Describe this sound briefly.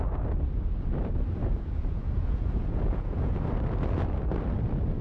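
Steady wind rush buffeting a helmet-mounted GoPro's microphone as a mountain bike rolls fast down a dirt trail, mixed with the rumble of the tyres on dirt.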